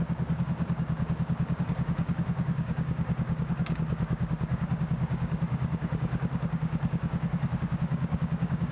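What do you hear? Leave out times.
A 2017 Honda CBR500R's 471 cc parallel-twin engine idling steadily through a Delkevic aftermarket exhaust.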